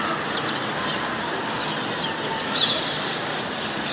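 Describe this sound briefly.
A faint, continuous chorus of many birds chirping and calling at once, over a steady background hiss.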